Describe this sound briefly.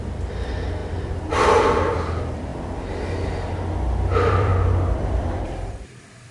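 A man gasping and breathing hard in pain while treating a foot blister: three sharp breaths.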